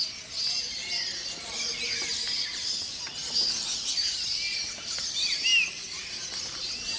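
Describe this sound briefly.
A flock of free-flying lories and lorikeets calling.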